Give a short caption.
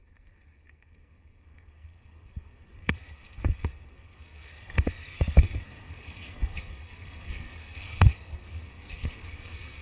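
Mountain bike rolling down a dirt trail.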